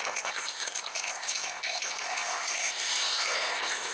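Rear drum brake of a Nissan NP300 being adjusted: a screwdriver levers the star-wheel shoe adjuster through the backing-plate hole, giving a quick run of small metallic clicks as the shoes are brought closer to the drum. A brief scraping swell comes about two and a half seconds in.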